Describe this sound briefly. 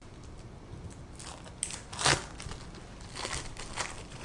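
Plastic cling film crinkling and rustling in short, irregular strokes as it is pulled off a stainless steel ring mould.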